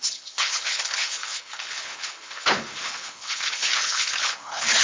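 Crackling and hissing in the kitchen, with a knock about two and a half seconds in. Eggshells are being peeled first, then sucuk slices sizzle in a pan inside a wood-burning stove's oven, louder near the end.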